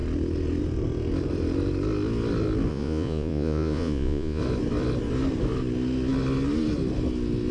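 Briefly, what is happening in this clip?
Dirt bike engine heard from the bike itself while riding along a dirt trail, running steadily, its pitch rising and falling as the throttle opens and closes.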